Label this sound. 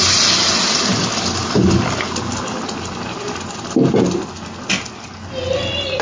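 pouring water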